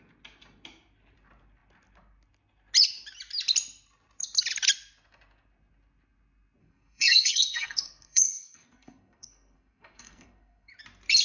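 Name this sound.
lovebird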